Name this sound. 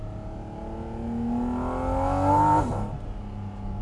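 car engine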